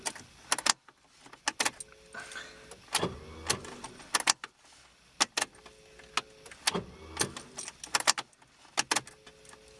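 Starter of a 1991 Ford Escort 1.4 CVH being tried again and again in deep frost: short whirs and sharp clicks repeating about every three and a half seconds, the engine not catching. The owner puts the no-start down to a faulty starter.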